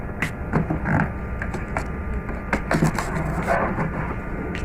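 Hands working a cardboard printer box: scattered taps, scrapes and rustles as the taped top is opened and a flap is lifted, with a sharper knock at the very end.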